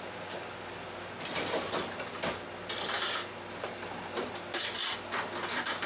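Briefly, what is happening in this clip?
A jar being opened and a spoon clinking and scraping in a jar of garlic paste: a run of scattered small clinks and knocks.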